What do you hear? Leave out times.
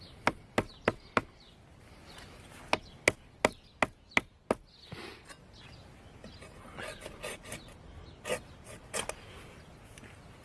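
Wooden peg being driven into a drilled hole through green poles by striking it with a piece of wood.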